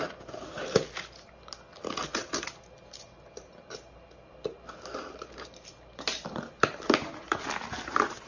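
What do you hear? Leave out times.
Plastic packaging handled by hand: small clear plastic bags of nail-art charms rustle, crinkle and click against each other in irregular bursts.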